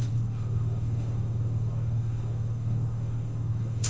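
A steady, low mechanical hum.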